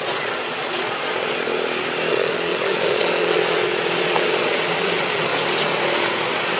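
A motor engine running steadily, growing louder about two seconds in, under a fast high-pitched pulsing trill that fades out around halfway.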